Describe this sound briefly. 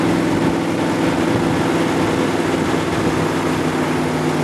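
Roush 427SR V8 in a Superformance MkIII Cobra replica, heard from the passenger seat of the open car.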